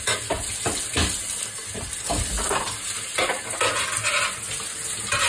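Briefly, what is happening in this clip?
Kitchen tap running steadily into a stainless steel sink as a metal mesh strainer is rinsed under the stream, with several sharp knocks and clinks of the strainer against the sink.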